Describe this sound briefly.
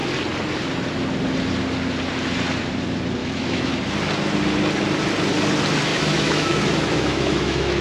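A sailboat's engine running steadily while motor-sailing, with wind on the microphone and water rushing past the hull.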